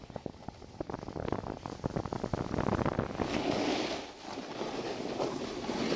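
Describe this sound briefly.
Snowboard sliding and carving on groomed snow: a rough scraping hiss with crunchy chatter, mixed with wind rushing over the camera's microphone.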